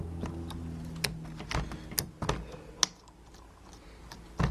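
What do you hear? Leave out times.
Slime being kneaded and squished by hand in a glass dish, giving irregular sharp clicks and pops.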